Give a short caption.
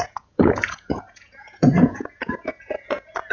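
Close-miked gulping and swallowing of a drink from a glass: a string of wet swallows.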